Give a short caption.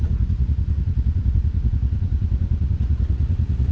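Side-by-side utility vehicle's engine idling with the vehicle standing still: a steady low, evenly pulsing running sound.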